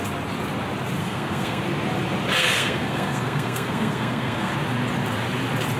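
Steady city street traffic noise from passing cars, with a short hiss about two and a half seconds in.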